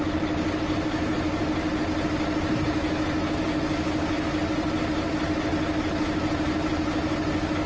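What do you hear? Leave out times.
Mercedes-Benz Actros truck's six-cylinder diesel engine idling steadily with an even, unchanging note. The engine has an abnormal noise, which the mechanic traces to cylinder six.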